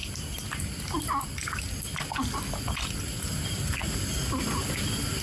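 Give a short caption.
Baby monkey giving short squeaky calls.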